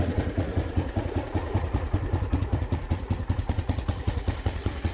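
2005 Polaris Predator 500's single-cylinder four-stroke engine idling steadily with an even, rapid exhaust pulse, running cold just after being started.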